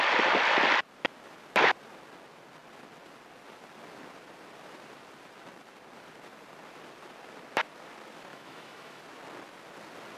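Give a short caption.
Steady hiss of a light aircraft's cabin heard through the headset intercom while taxiing.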